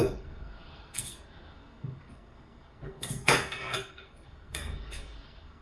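Knife and fork clinking and scraping on a dinner plate while cutting food, a handful of short sharp sounds, the loudest a little past halfway.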